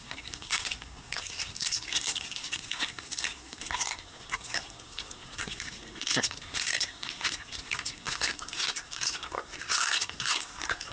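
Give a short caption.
A corgi gnawing and crunching a raw duck foot.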